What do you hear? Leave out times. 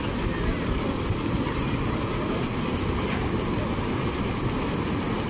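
Steady, low rumbling outdoor noise with no distinct events.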